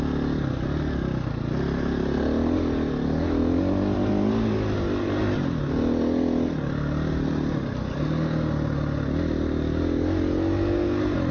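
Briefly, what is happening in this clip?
2018 KTM 350 EXC-F's single-cylinder four-stroke engine revving up and down over and over as the dirt bike is ridden, its pitch rising and falling as the throttle is opened and closed.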